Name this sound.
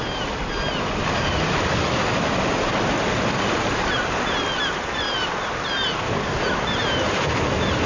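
waves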